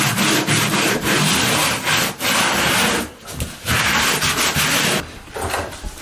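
Hands rubbing and scraping across Schluter DITRA plastic tile-underlayment membrane on the floor, pressing it down in quick rough strokes: a long spell, a short pause, then a second shorter spell, followed by quieter handling noises.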